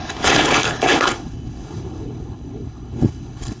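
A pile of costume jewelry shifting and rattling in a tray as a hand rummages through it, with one sharp click about a second in.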